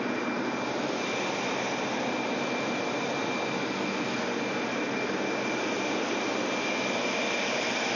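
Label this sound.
jet engine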